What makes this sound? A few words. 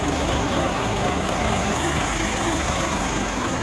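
truck engine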